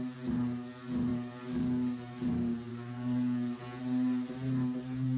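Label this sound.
power tool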